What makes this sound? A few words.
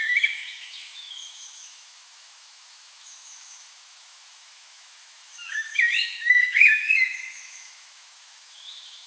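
songbird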